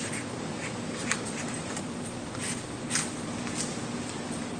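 Scattered short scratchy strokes and light rustles of markers and paper being worked at a craft table, over a steady low room hum.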